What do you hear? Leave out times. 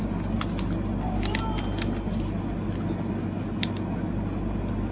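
Thin plastic photocard sleeves crinkling and crackling as cards are slid in and handled, with many small irregular crackles over a steady low hum.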